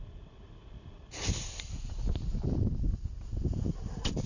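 A lighter clicks, then a lit cannon fuse hisses loudly for about three seconds. Near the end the homemade black-powder cannon fires once, a single sharp bang, the loudest moment.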